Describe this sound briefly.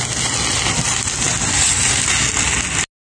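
Chicken sizzling on a wire grill over glowing wood embers, a steady hiss with fine crackling.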